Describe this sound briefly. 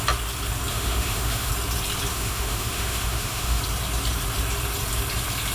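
Steady low rumble and hiss of kitchen background noise, with a few faint clicks.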